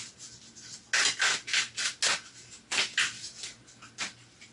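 A deck of oracle cards being shuffled by hand: a run of short, soft papery swishes, several a second, starting about a second in and thinning out near the end.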